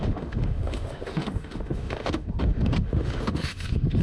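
Freshly gaffed mahi-mahi thrashing aboard a fishing jet ski: rapid irregular slaps and knocks of the fish against the craft, with splashing water.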